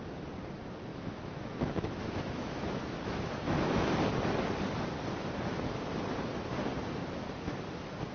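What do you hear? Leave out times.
Wind blowing across the microphone.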